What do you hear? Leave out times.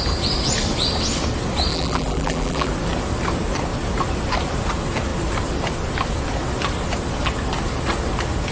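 Horse hooves clip-clopping in an even walking rhythm, heard faintly from inside a carriage over a steady low rumble of rain.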